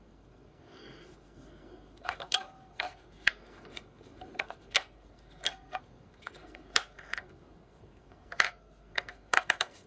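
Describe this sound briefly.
Batteries being handled and pressed into the spring-loaded plastic battery compartment of a weather station's display console: a run of irregular sharp clicks and clacks, some with a short metallic ring.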